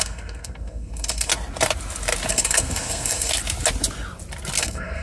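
Irregular light clicks and rustles from hands handling food and its paper and plastic packaging, over a low steady rumble.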